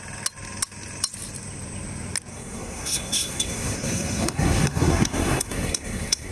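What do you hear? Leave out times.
Snail shells being cracked open with a sickle on a brick: repeated short sharp knocks and crunches of breaking shell. Motor vehicles pass a few times, their engines swelling and fading under the knocking.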